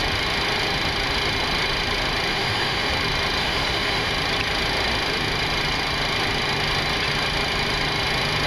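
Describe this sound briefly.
Boeing 737-800 flight deck noise while taxiing on idle engines: a steady hum and whine with several fixed tones, unchanging throughout.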